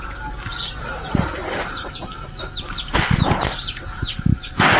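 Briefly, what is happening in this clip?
Small birds chirping over and over in short falling notes.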